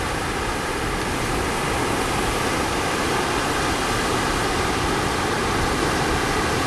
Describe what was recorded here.
Sound of the waves, On the beach, Zoom H2n MS+XY